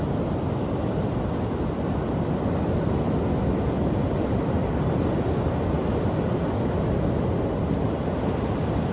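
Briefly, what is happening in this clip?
Ocean surf breaking offshore and washing over a rocky beach: a steady low rush of water with no distinct single crashes.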